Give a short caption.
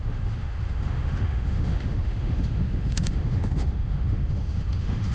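Steady low rumble of wind buffeting an action camera's microphone while riding, with scattered ticks and crunches from bicycle tyres rolling over a sandy dirt road.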